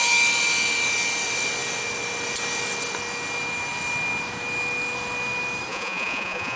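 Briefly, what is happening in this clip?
Electric ducted-fan whine of an RC Mirage 2000 model jet flying at speed.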